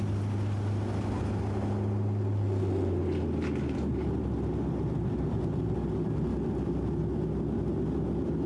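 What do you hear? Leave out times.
Cabin sound of a De Havilland Canada Dash 8-400 turboprop's engines and propellers during the landing rollout.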